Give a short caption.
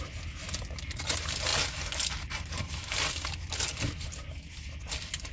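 Crackling and crinkling from eating a fried chicken sandwich in a paper wrapper: close-up chewing and the wrapper rustling in the hands, as irregular crackles over a low steady rumble.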